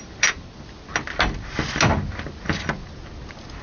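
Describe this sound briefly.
Small metal hardware clinking and rattling as a bolt, washer and nut are fitted by hand through a steel unistrut channel into a solar panel's frame.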